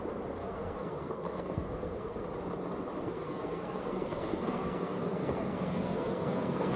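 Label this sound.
outboard motor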